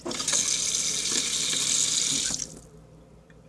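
Water tap turned on, running steadily for about two and a half seconds, then shut off.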